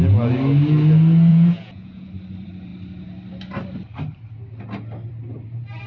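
A car engine revs up quickly, holds high for about a second, then drops back to a steady idle. A few light clicks and knocks follow.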